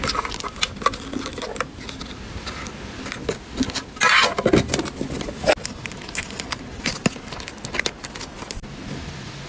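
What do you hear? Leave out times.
Thin plastic and cellophane packaging bags crinkling and rustling as they are handled, broken by many sharp clicks and snaps, some of them from a handheld mini bag sealer clamping a bag shut.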